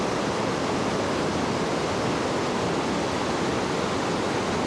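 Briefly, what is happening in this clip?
Loud, steady rush of whitewater: river rapids pouring over a rock ledge.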